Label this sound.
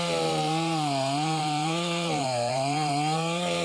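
chainsaw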